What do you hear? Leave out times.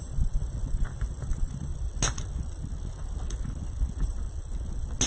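Hands working a deco mesh wreath: faint handling and rustling of the mesh over a steady background hiss.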